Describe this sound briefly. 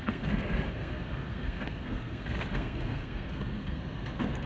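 TTC Line 2 subway train running on the rails, heard from inside the car: a steady low rumble, with a couple of brief sharp clacks.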